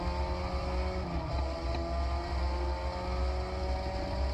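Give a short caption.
Race car engine heard from inside the stripped cabin at racing speed.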